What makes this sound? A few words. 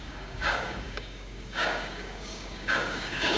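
breathing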